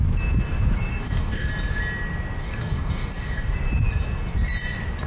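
Scattered high metallic chimes ringing softly and irregularly over a steady low rumble.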